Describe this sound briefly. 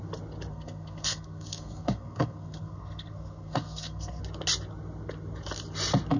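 Pump-spray bottle of Tim Holtz Distress Oxide spray misting onto paper tags.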